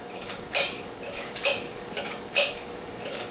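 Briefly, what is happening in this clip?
Irregular light metallic clicks and clinks of hands working in the engine bay of a fuel-injected small-block Chevy while it is primed with fuel by squirt bottle before a start attempt.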